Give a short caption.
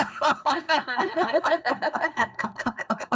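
Laughter in reaction to a punchline.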